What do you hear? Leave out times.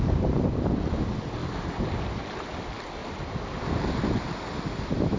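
Sea swell surging and washing against the rocks below, with wind buffeting the microphone.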